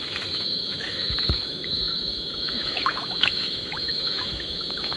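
Water sloshing and splashing as people wade through a shallow river, with scattered small splashes and knocks. A steady high chorus of insects, crickets, runs behind.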